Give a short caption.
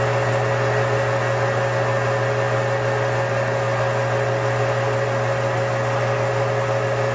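Metal lathe running steadily, its four-jaw chuck spinning: a constant motor and gear hum with a clear, steady higher whine over it.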